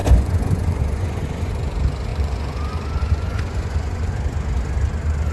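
Street traffic noise: a steady low rumble of vehicles, with a single sharp thump about half a second in and a faint high-pitched squeal later on.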